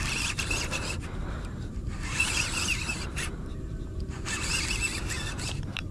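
A fishing reel being cranked in bursts while a hooked fish is fought, with scraping and rubbing handling noise. One sharp click near the end.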